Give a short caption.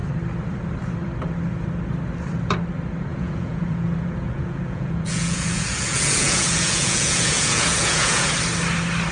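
Hissing that swells in several bursts, like escaping compressed air, over a steady low machine hum.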